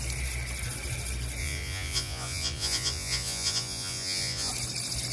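Outdoor lakeshore ambience: a steady low rumble, with light clicks and ticks scattered through the second half.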